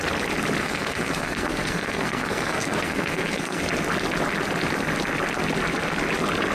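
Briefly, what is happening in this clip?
Mackerel and aged-kimchi braise bubbling at a boil in a stainless steel pan.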